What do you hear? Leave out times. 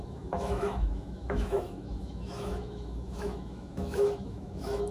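Wooden spoon stirring a thick cheese sauce in a metal pan, scraping the bottom and sides in repeated strokes.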